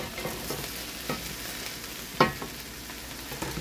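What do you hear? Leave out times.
Cabbage, bell pepper and noodle beans frying in a stainless steel wok, a steady sizzle, while they are stirred with a wooden spoon. A few sharp knocks against the wok.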